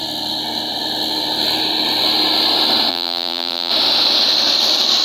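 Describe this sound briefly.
Mahindra 475 DI tractor's four-cylinder diesel engine running under load while towing a stuck Swaraj 843 XM tractor out through sand, growing steadily louder as it approaches and passes close by.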